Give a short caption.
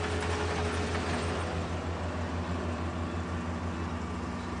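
Kubota DR472 combine harvester's diesel engine running steadily, with a low hum and several steady tones.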